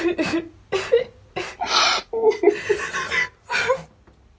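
A man laughing hard in a string of short bursts, which stop about a second before the end.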